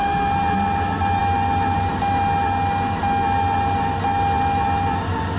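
Mazda RX-8 dashboard warning chime, switched on with the ignition: one steady beeping tone broken by a short gap about once a second, which stops a little over four and a half seconds in. There is a click right at the start and a low steady hum underneath.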